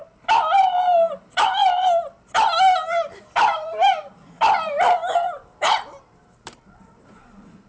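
Small dog giving a run of about eight short, pitch-wavering howl-barks, yodelling 'talking' sounds, which stop about five and a half seconds in.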